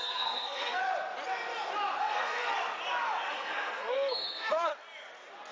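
Wrestling shoes squeaking on the mat, several short squeaks with the loudest about four and a half seconds in, over echoing crowd chatter in a gymnasium.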